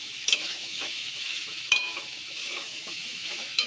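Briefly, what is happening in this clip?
Boiled chickpeas and potato pieces sizzling in hot oil and spices in an aluminium kadai as they are stirred with a metal spatula. They are being sautéed (kosha). Four sharp metallic clangs ring out as the spatula strikes the pan.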